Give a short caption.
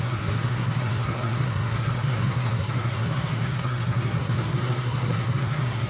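Diesel engine idling steadily with a low, even hum, with the dump truck's bed raised, tipping out its load of laterite.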